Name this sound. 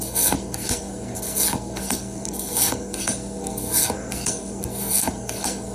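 trading cards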